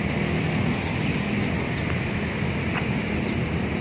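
Steady street background noise, with a small bird's short, high chirps that fall in pitch, repeating every second or so.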